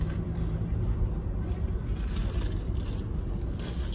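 Steady low rumble of a car idling, heard from inside the cabin, with faint chewing.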